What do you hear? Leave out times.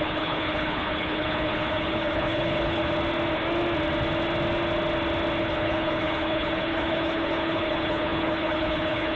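Heli-Max 1Si quadcopter's motors and propellers buzzing steadily in flight, a loud hum with a clear pitch that wavers only slightly, heard close up through the quad's own onboard camera.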